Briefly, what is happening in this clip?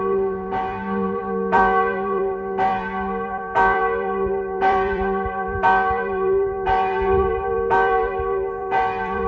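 Church bells pealing: several bells ring together.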